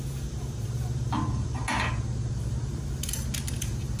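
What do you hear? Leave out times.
Ratchet strap being cranked tight.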